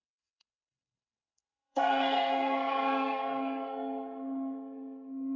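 A gong struck once about two seconds in, ringing with many overtones and slowly dying away with a wavering hum: the lightning-talk gong marking the end of a talk.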